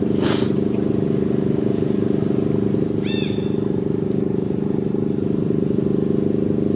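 A steady low engine-like hum runs throughout. A brief rustle comes about half a second in, and a short high-pitched call a little after three seconds.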